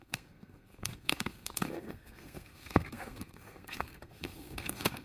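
Shiny plastic protective wrap crinkling and tearing as it is pulled off a new device by hand: a run of irregular crackles, with a sharper snap about three seconds in.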